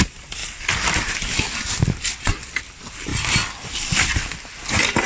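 Shovel blade digging into dry, stony soil around roots: scraping with a handful of sharp knocks, the sharpest about two and a half seconds in and another near the end.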